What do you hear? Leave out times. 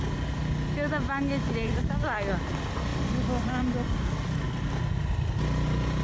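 Small motorcycle engine running steadily while riding along, with a couple of short high toots early on.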